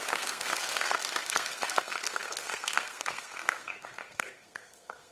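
Audience applauding, the clapping thinning out and dying away over the last second or so.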